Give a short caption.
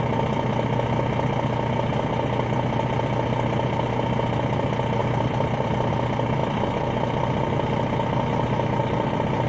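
Detroit Diesel Series 60 inline-six diesel of an MCI D4000 coach idling steadily, heard from on board the bus.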